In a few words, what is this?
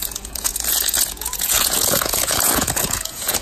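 card pack wrapper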